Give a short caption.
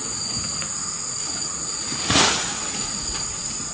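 Steady high-pitched insect chorus, with another insect chirping in short regular pulses.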